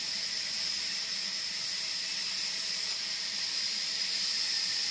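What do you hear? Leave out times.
Large vertical band saw running as a long wooden plank is fed through and ripped lengthwise: a loud, steady high hiss of the blade cutting the wood.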